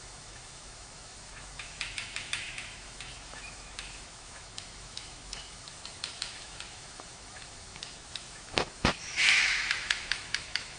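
A spatula clicking and scraping against a glass funnel while sodium carbonate powder is pushed through it into a glass volumetric flask. Small light clicks come and go, two sharper knocks about eight and a half seconds in, then brief scraping twice.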